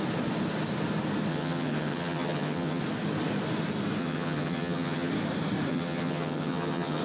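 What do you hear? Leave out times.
Zenair 601 light aircraft's piston engine and propeller running steadily in flight, heard from inside the cockpit: a constant low hum over a broad rushing noise.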